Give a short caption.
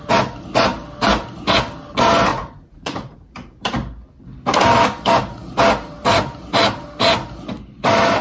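Epson EcoTank ET-3850 inkjet printer printing plain-text pages.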